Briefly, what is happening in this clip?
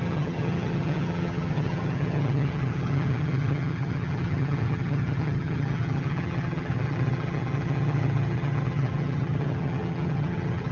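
A vehicle engine idling steadily.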